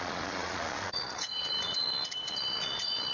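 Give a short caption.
Steady road traffic noise.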